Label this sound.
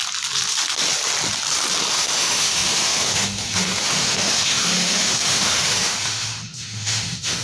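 plastic bag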